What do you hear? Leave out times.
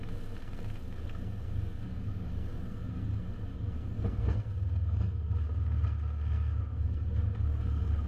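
Steady low rumble inside an airliner's cockpit as it rolls out along the runway after touchdown.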